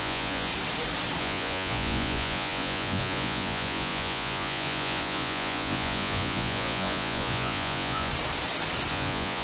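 Steady rushing hiss of falling water, even and unbroken.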